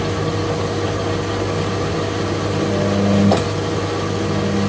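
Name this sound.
washing machine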